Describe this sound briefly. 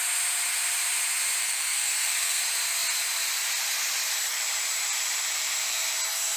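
Corded circular saw cutting along the layout line of a red cedar stair stringer, running steadily under load.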